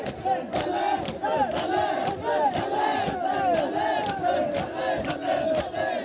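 A crowd of men beating their chests in unison with open palms (matam), sharp slaps about twice a second, while many voices chant loudly together.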